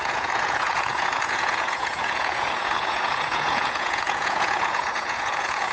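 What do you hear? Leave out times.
White plastic toy police car pushed by hand along a rough stone ledge: a steady rattling whir of its wheels rolling over the stone.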